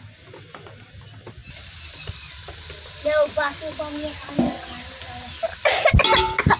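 Metal ladle knocking and scraping in an aluminium cooking pot of cooked cluster-bean sabzi, a quick cluster of clatters near the end.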